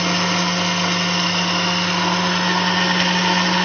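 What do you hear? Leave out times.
Electric kitchen blender-grinder motor running steadily, its blade grinding a dry mix of flaxseed, wheat and rice into a coarse meal.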